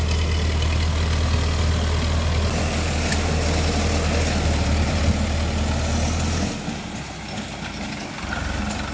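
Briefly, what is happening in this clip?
Powertrac Euro 55 tractor's diesel engine running steadily under load, pulling a rotavator through wet mud, as a strong low drone.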